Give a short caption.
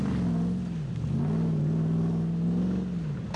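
Modified Jeep's engine revving under load as it crawls up a rock ledge.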